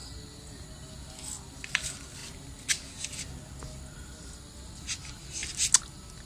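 Kittens playing: scattered light clicks, scratches and rustles, the sharpest a pair of clicks about five and a half seconds in, over a faint low background hum.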